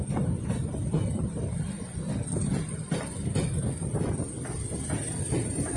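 Goods wagons of a freight train running along the line, heard from on board: a steady low rumble of wheels on rail with irregular clanks and knocks from the running gear.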